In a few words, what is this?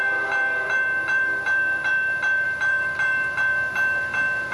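train horn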